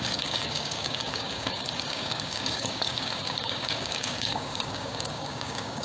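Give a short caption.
Rice-pilaf patties shallow-frying in hot oil in a nonstick frying pan.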